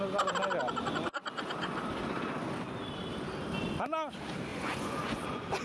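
Street traffic noise from motorbikes and other vehicles on a busy road, with people talking over it. The sound cuts out briefly about one and a half seconds in.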